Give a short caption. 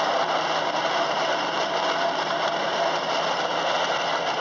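Ride-on miniature railway train running steadily along its track, heard from a carriage.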